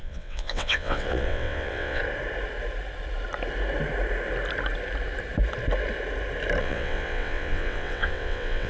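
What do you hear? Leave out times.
Underwater sound through a waterproof action-camera housing: muffled water gurgling with a steady hum underneath and scattered sharp splashes and knocks.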